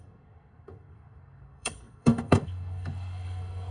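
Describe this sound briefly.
Scattered sharp clicks and knocks from tools and parts being handled around a car's AC compressor.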